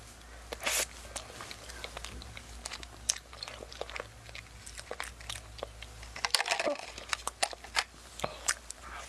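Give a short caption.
Flaky egg-yolk pastry being bitten and chewed close to the microphone: irregular crisp crunches and crackles as the layered crust breaks, with softer chewing between bites.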